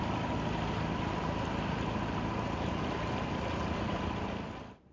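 Small outboard motor on a wooden fishing boat running steadily at cruising speed, with a steady whine over the engine noise; the sound cuts off near the end.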